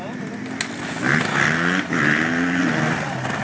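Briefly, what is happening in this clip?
Several motocross bike engines running together, idling with the revs rising and falling as riders pull away.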